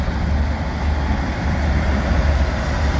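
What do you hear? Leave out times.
Class 156 Super Sprinter diesel multiple unit running past at close range, its underfloor diesel engine rumbling deep and growing steadily louder as the train draws alongside.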